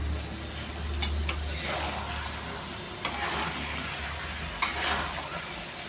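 Metal spatula stirring a thick vegetable and dry-fish curry in an aluminium kadai: faint scraping and shuffling of the food, with a few light metal-on-metal ticks against the pan.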